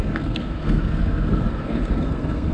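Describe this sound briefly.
Wind buffeting the microphone with a steady low rumble from a bicycle rolling along a paved trail, with a few faint light ticks.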